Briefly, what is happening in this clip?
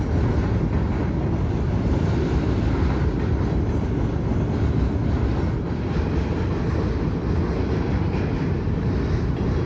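BNSF diesel freight locomotive's horn.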